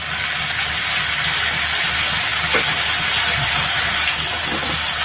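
Steady sizzling of oil in a hot kadhai as chopped tomatoes drop onto frying onions and boiled black chickpeas, with a light tap about three seconds in.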